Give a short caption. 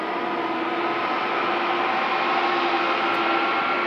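Jet aircraft engines running: a steady rush with a humming whine and fainter higher whines that drift slowly in pitch.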